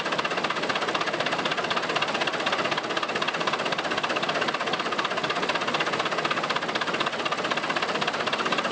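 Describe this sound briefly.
Antique belt-driven threshing machine running: a loud, dense, steady rattle and clatter of its working parts.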